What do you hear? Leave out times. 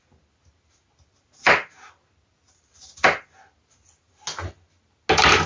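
About half a dozen short, scattered knocks and thumps from handling a raw chicken on a plastic cutting board.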